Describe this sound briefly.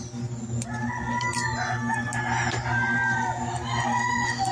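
Chickens.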